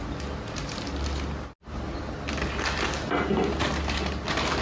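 Crinkly plastic snack and noodle packets being handled, a scatter of rustles and crackles. The sound cuts out completely for an instant about two seconds in.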